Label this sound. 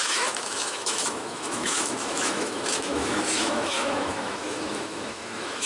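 concrete block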